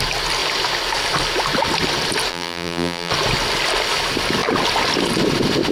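River water lapping and trickling around a kayak, with many faint light clicks. A louder, choppy noise builds near the end.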